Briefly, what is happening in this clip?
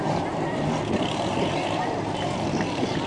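Pro stock race car engine running steadily under a murmur of crowd voices.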